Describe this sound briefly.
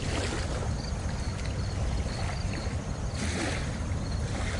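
Outdoor nature ambience.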